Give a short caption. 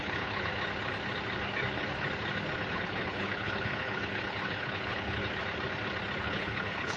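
Scania R450 truck's diesel engine idling steadily, an even low running sound with unchanging pitch.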